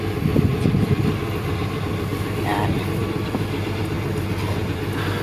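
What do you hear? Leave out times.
Isuzu 10PE1 V10 diesel engine idling steadily, with scattered sharp clicks and taps as the injection pump's fuel lines are worked on by hand.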